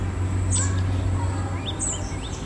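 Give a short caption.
Small songbirds chirping.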